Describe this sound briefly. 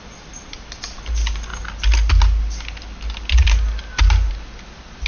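Computer keyboard keys tapped a few at a time as short numbers are typed into a program's console and entered.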